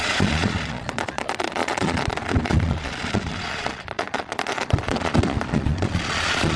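Aerial fireworks going off in quick succession: dense, rapid crackling and popping over repeated low booms.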